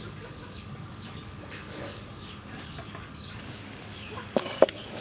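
Chickens clucking and peeping: a run of short, high calls every half second or so. About four and a half seconds in come two sharp knocks.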